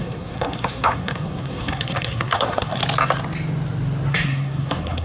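Light clicks and clatter of the engine wiring harness's plastic connectors, clips and wires knocking against the engine bay as the harness is pulled out, over a faint steady low hum.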